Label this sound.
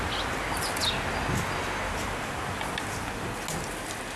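bird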